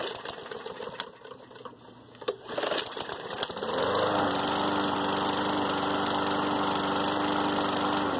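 Columbia push mower's Briggs & Stratton engine started by pulling the cord without priming, catching about three and a half seconds in after a few knocks from handling. It runs steadily for about four and a half seconds, then shuts off and winds down, falling in pitch.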